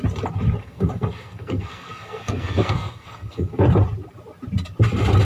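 Irregular knocks and low rumbles aboard a small fishing boat: water slapping against the hull and bumps of people moving on the deck and sitting down on a cooler box.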